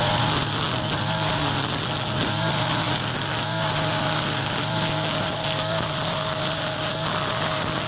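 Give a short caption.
Mitsubishi backpack brush cutter fitted with a nylon trimmer line, its small engine buzzing steadily at high speed as the spinning line cuts grass. The pitch wavers a little as the line meets the grass.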